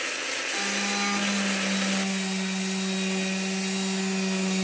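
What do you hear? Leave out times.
Electric sanders running against wood. A round-pad power sander runs steadily with a few brief breaks.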